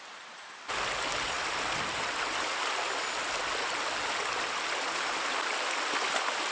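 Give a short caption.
Shallow stream running over rocks, a steady rush of water.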